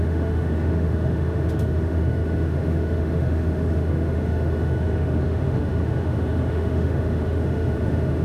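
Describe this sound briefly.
MD-90's rear-mounted IAE V2525-D5 turbofan at climb power, heard inside the cabin right beside the engine: a steady deep drone with a buzz of several unchanging tones on top.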